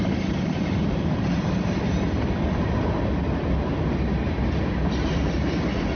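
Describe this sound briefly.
Freight train's tank cars rolling slowly past on a curve, steel wheels rumbling along the rails, with a high wheel squeal that comes and goes as the flanges grind against the curved rail.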